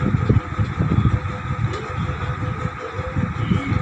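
Uneven low rumbling background noise with a faint steady hum underneath.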